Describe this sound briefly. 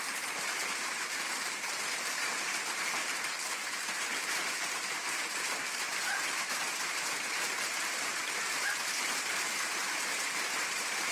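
Hailstorm: dense hail and rain pelting the patio roof overhead and the lawn, a loud, steady patter with no letup.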